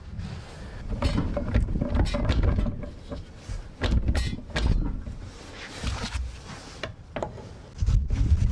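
Pry bar levering at the seam of a manual transmission case, prying the two halves apart: irregular metal clinks, knocks and scrapes.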